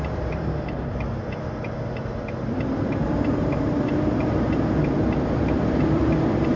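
Heavy truck's diesel engine running inside the cab while the turn signal relay ticks about three times a second. About two and a half seconds in, the engine speeds up and gets louder as the truck pulls through the turn.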